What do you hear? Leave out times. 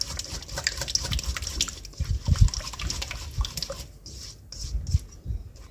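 Silicone spatula stirring a thick, wet flour-and-coconut-milk batter in a stainless steel bowl: irregular wet stirring and scraping with small clicks and soft knocks against the bowl.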